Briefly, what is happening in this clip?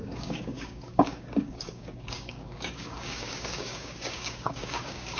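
Close-up mouth sounds of people eating roast chicken with their hands: chewing, lip smacks and finger-sucking, heard as irregular soft wet clicks with a few louder smacks.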